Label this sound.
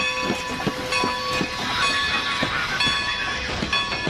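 steam locomotive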